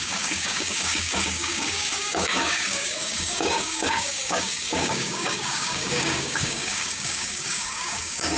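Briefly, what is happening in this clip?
Scrambled eggs with spice masala frying in a kadai, sizzling steadily while a steel spoon stirs them.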